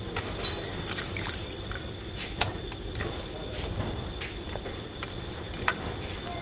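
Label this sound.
ladle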